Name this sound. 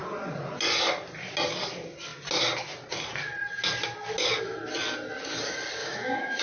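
pan stirring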